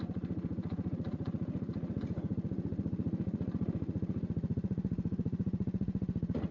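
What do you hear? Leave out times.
Small engine of a ride-on miniature train running steadily as the train rolls along its track, with scattered clicks and knocks from the wheels and the loaded gondola car.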